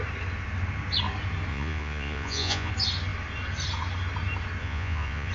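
Wild songbirds chirping: a handful of short, high chirps spread through, over a steady low hum.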